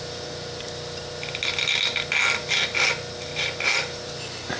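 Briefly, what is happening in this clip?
Steel scriber scratching reference lines onto the Chrysler 383's cast-iron cylinder heads, guided by a steel rule.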